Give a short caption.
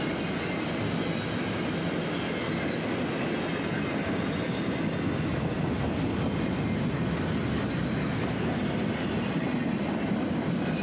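A double-stack intermodal freight train's container well cars rolling past at speed: a loud, steady rumble of steel wheels on the rails that stays even throughout.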